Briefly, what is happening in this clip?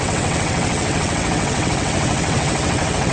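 Band sawmill running steadily as its blade saws through a teak log, a constant machine hum under an even, hissing cutting noise.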